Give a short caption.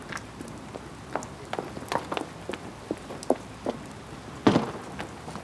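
Rain falling.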